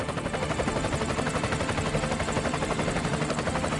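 Helicopter hovering overhead, its rotor blades beating in rapid, even pulses.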